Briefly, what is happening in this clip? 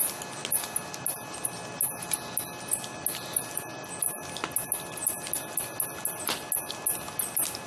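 Glowing wood embers of a log fire crackling.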